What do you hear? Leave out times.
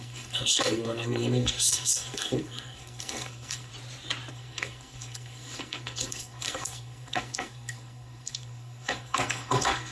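Scattered light clicks and rustles of hands working satin ribbon around a cardboard tube and handling craft pieces, over a steady low hum.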